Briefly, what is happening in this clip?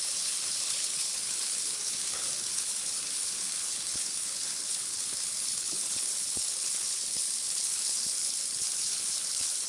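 Robotic wire-fed (MIG) welding arc crackling and sizzling steadily.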